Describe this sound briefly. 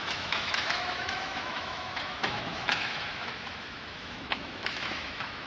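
Live ice hockey play: irregular sharp clacks of sticks and puck striking ice and boards over a steady rink noise of skates scraping.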